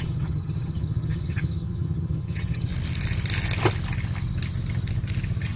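Steady low outdoor rumble with a thin, steady high tone over it, and a brief splashy rush about two and a half to three and a half seconds in that ends in a sharp click: a fish breaking the surface of the canal.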